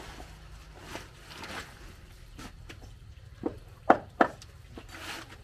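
A large knife striking a wooden chopping block three times around the middle of the clip, the last two sharp knocks about a third of a second apart and the loudest. Soft rustling of leafy stalks and plastic sheeting comes before and after them.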